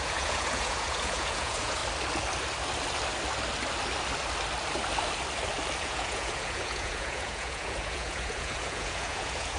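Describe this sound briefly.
Shallow stream rushing and splashing over flat stones: a steady, even rush of water.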